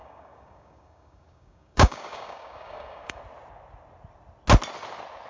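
Two shots from a Sig P365 9mm compact pistol, about two and a half seconds apart, each followed by an echo that trails off over a couple of seconds.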